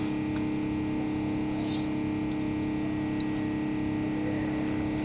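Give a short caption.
Steady background hum, one low tone with several fainter tones above it, with a couple of faint soft rustles. The oil being poured onto the spoon makes no clear sound of its own.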